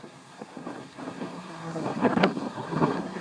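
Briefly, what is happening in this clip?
Wind rushing over the microphone of a phone mounted on a moving bicycle, with road noise and a few louder swells.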